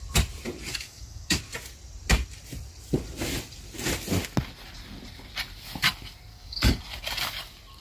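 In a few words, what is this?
chopping tool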